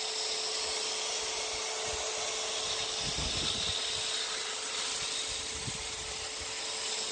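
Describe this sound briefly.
Parkside PHSL 900 A1 900-watt electric long-reach hedge trimmer running with a steady motor hum as its reciprocating blade trims a hedge.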